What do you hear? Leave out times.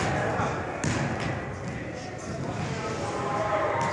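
Basketballs bouncing again and again on a hardwood gym floor.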